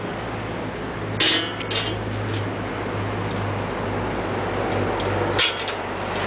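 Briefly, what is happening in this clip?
Street traffic at an intersection: a steady low engine hum from idling vehicles.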